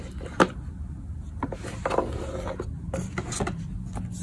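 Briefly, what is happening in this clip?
Close-up handling of a mouse's paper leaflet and sticker card: rustling and scraping of paper and card, with scattered sharp clicks and taps.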